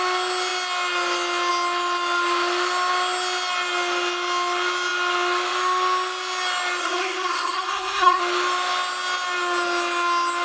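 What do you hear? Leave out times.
A homemade copy milling machine at work: a rotary tool's cutter mills a turning wooden wobbler blank. The motor gives a steady high whine that wavers slightly in pitch, over a rasping cutting noise.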